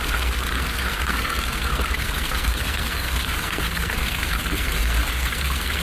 dresden, hauptstraße, small classic fountain
soundmap d: social ambiences/ in & outdoor topographic field recordings